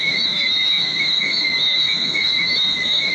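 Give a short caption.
A steady night chorus of insects: continuous high-pitched trilling on two pitches that never lets up.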